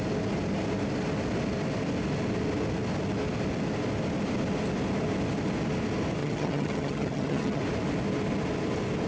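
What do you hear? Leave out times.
Steady cabin noise inside an Embraer E170 in flight: the drone of its General Electric CF34 turbofan engines mixed with airflow, low and unchanging.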